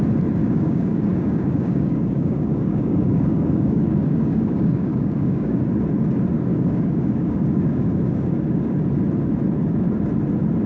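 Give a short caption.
Airbus A321-200 cabin noise during the take-off roll: the jet engines at take-off power, heard from inside the cabin behind the wing as a loud, steady rushing drone with a faint steady whine over it.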